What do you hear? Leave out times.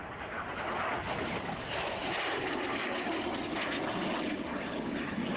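L-39 Albatros jet trainers flying overhead in close formation, their turbofan engines giving a loud, steady jet noise with a whine that slides in pitch as they pass.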